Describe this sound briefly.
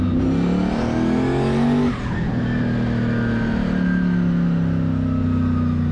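Turbocharged Crown Victoria drag car accelerating hard down the track.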